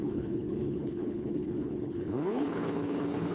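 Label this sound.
motorcycle engine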